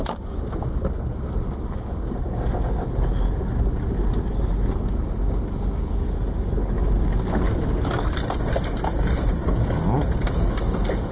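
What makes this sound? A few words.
off-road vehicle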